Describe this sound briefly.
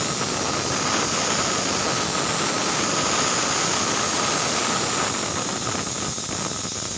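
Pressure cooker whistling: steam blasts out past the lifted weight valve in a loud hiss with a steady whistle tone.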